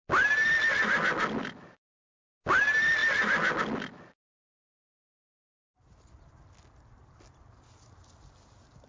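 Horse neighing: two loud, matching whinnies about a second and a half each, the pitch leaping up at the start and then wavering before it dies away. From about two-thirds of the way through there is only faint background noise with a few light clicks.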